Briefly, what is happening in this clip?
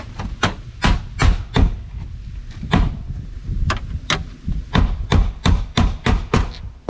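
Claw hammer driving nails through sheet-metal flashing into a wooden platform, the nails held with pliers.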